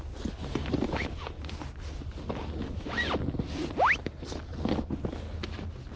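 Hands rubbing, pressing and sliding on an inflated fabric pad, with scratchy rustling and a few short rising squeaks; the loudest squeak comes about three and a half seconds in.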